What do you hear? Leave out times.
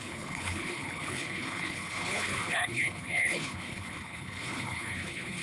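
Several small two-stroke youth motocross bikes idling together at the starting gate.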